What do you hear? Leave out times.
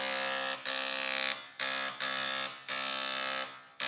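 PEQD-120 electric dot peen marking machine engraving a sample: its needle hammers the plate at a fast, even rate, giving a loud, steady, buzzing note.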